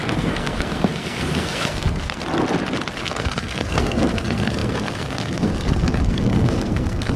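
Rain pattering on a tent with gusty wind rumbling on the microphone, steady throughout.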